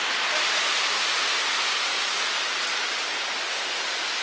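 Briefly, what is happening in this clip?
Steady rushing of river water: an even, unbroken hiss with no distinct events.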